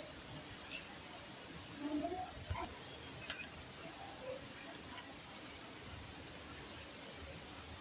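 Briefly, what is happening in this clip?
A cricket chirping, a faint, steady, high-pitched trill of rapid pulses.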